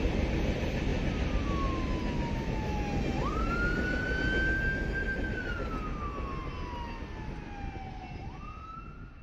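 Police car siren wailing, its pitch falling slowly and then jumping back up, twice. Under it a loud rumble from the freight train that has just passed fades away near the end.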